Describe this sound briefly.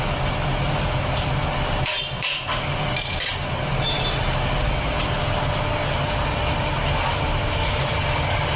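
Plastic injection moulding machine running: a steady low machine hum with scattered metallic clicks and knocks.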